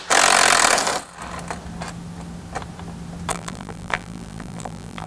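Ratchet on a long extension backing out a 10 mm grille bolt: a loud burst of rapid clicking near the start, then scattered single clicks as the bolt is turned out.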